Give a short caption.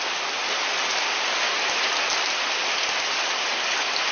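Steady rain falling, with many small drop hits close by.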